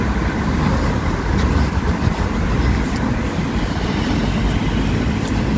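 Steady low outdoor rumble of city traffic, with wind buffeting the microphone.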